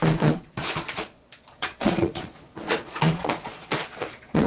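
Inflatable plastic air-column packaging crinkling and a cardboard box scraping and knocking as the box is pulled out of the sleeve and handled. Irregular crackles and knocks.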